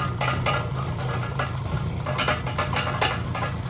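Kubota K008-3 mini-excavator's small three-cylinder diesel engine running steadily, with scattered clicks and knocks as the arm and bucket are worked.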